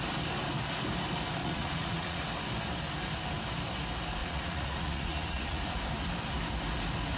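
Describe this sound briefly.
A large choir imitating a thunderstorm with body percussion.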